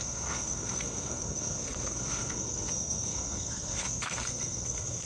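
Steady high-pitched insect drone from the garden, with one sharp snap or click about three and a half seconds in and a few fainter ticks.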